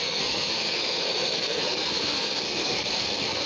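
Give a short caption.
Freight train of open-top wagons passing close by, its wheels running on the rails with a steady loud clatter.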